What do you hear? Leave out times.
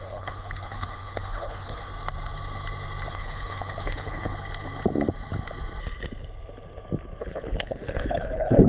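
Underwater sound on a camera: water rushing and gurgling over the housing with scattered knocks and clicks.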